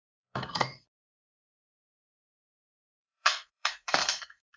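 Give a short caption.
Handling noise.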